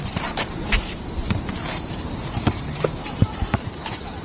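Basketball dribbled on an outdoor asphalt court, several irregular bounces a second, with sneaker footsteps.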